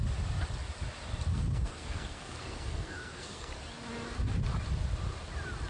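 Flies buzzing around a freshly opened buffalo carcass, with two short low thumps, one about one and a half seconds in and one near the end.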